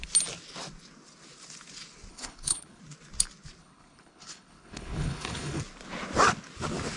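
Hammock straps being threaded and pulled through their buckles: scattered sharp clicks and small clinks, then denser rustling and rubbing of strap and rope from about four and a half seconds in.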